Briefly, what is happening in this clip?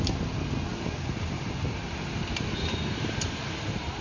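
A steady low background rumble, with a few light clicks of plastic juice bottles being handled.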